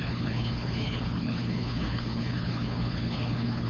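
A steady low mechanical hum, like a motor running, holding the same pitch throughout.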